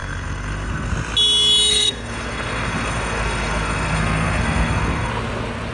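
A farm tractor's diesel engine drives past close, growing louder toward the middle and then easing off. A vehicle horn gives one loud blast of under a second about one and a half seconds in.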